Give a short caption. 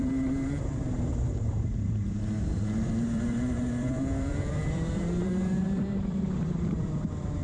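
Rotax 125cc two-stroke kart engine heard from on board, its note climbing as it accelerates along the straights and dropping as it slows for the corners, several times over the lap.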